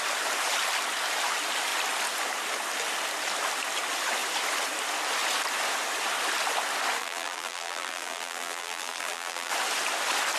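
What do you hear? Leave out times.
Water lapping against a surface under falling rain: a steady, even wash of water noise with many small splashes and no low rumble.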